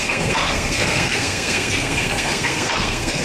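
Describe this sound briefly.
Double-station paper cup making machine running: a steady mechanical whirr and hiss.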